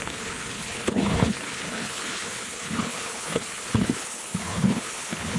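Onions, green chillies and freshly added sliced tomatoes sizzling in hot sesame oil in a large metal pot. A flat metal ladle stirs them, scraping and knocking against the pot in irregular strokes from about a second in.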